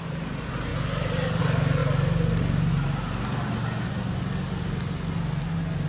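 Steady low hum of an engine running. Near the end comes a short wavering animal call.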